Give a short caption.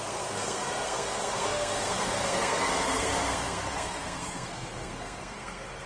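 Vehicle passing on the street.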